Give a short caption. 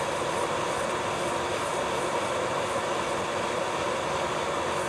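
Electric nail drill (e-file) running at a steady whine, its small cylindrical bit working over the nail surface along the cuticle line to clear leftover base gel.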